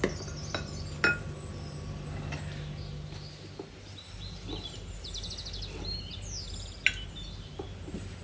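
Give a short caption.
A few sharp clinks and knocks of kitchenware (glass mixing bowl, frying pan and spoon) over a low steady hum.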